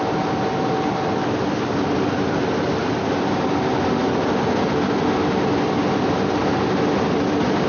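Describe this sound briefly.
Rice mill machinery running steadily: a loud, even rushing noise from the machines and the grain moving through them, with a faint steady hum underneath.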